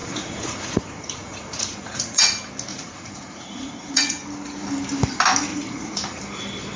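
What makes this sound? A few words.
dishes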